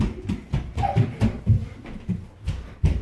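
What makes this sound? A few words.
footsteps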